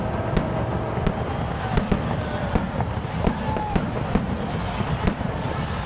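About a dozen sharp bangs going off at irregular intervals over a steady rushing hiss.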